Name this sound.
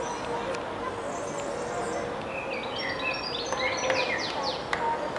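bird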